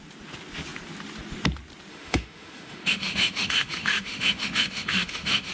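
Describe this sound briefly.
A hatchet chopping into a fallen tree trunk.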